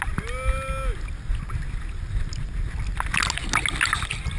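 Water sloshing and lapping around a camera housing strapped to a swimming dog's back, with a steady low rumble. A burst of splashing comes about three seconds in as the camera dips toward the water, and a brief held tone sounds near the start.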